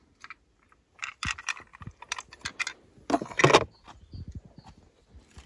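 Toy cars clinking and clattering over rocks: irregular light clicks, with a louder run of clatter about three seconds in.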